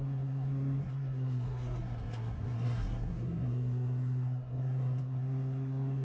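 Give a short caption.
Racing MINI's engine heard from inside the cabin, running hard the whole time.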